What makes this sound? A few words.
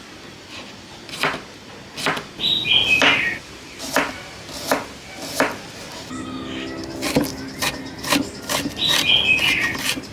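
knife chopping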